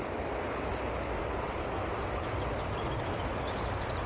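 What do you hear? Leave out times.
Steady rush of flowing river water.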